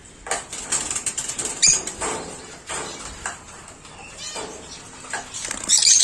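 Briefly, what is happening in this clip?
A flock of peach-faced lovebirds in a cage chattering in short, sharp, high-pitched chirps and squeaks.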